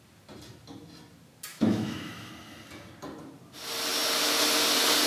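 A large glass ceiling pane knocks against its frame a few times as it is lifted back into place. About two-thirds of the way through, a loud, steady hiss with a faint hum sets in and holds.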